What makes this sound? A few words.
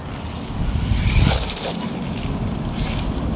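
wind noise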